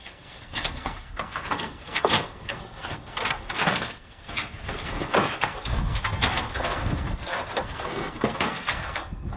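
Scrapes, knocks and rustles come in quick succession, with a low rumble from about five and a half to seven and a half seconds in.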